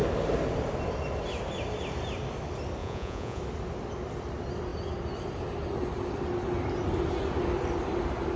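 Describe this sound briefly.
Steady rumble of motorway traffic on the overpass above, with birds chirping over it.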